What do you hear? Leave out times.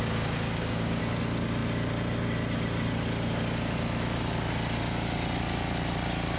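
Ariens ST1128 snowblower's 11 hp single-cylinder Tecumseh Snow King engine running at a steady speed, without surging, after its carburetor pilot jet was cleaned.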